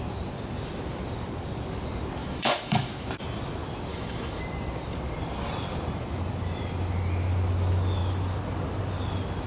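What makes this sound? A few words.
bow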